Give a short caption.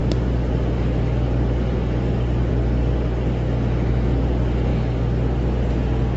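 Steady low mechanical hum with a soft rushing noise, the room tone of a lab with equipment running.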